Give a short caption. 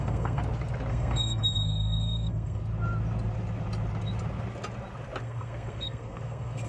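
Diesel engine of heavy earthmoving machinery running steadily, its pitch dipping briefly a few times. Short bursts of high-pitched beeping from a reversing alarm come through on and off.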